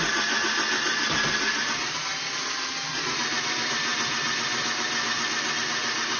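Black & Decker battery drill running at low speed, turning a paddle stirrer in a plastic bucket to mix malt syrup into water for a beer kit. It runs steadily, with a slight shift in tone about two seconds in.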